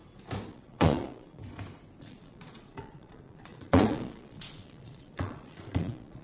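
Plastic packing straps being pulled off a cardboard carton and the box being handled: a run of sharp snaps and thuds, the two loudest about half a second in and about three and a half seconds in.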